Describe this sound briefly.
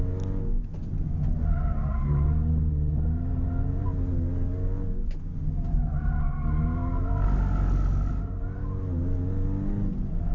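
Toyota Yaris B-Spec race car's four-cylinder engine revving up and down, heard from inside the cabin, while its tires squeal in repeated waves as the car drifts around a skid pad. The slides are oversteer, caused by softer tires on the front and harder tires on the rear.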